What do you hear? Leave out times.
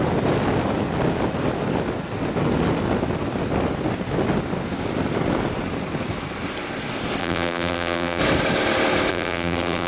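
Small two-stroke moped engines running on the move, with wind buffeting the microphone.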